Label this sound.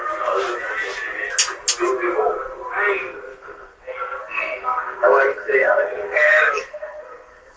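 recorded speech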